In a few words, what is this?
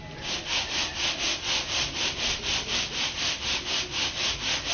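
winnowing tray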